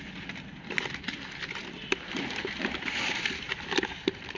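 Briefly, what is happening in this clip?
Hands rummaging through wet dead leaves and mud, the leaves rustling and crackling in a dense, irregular run of small crunches.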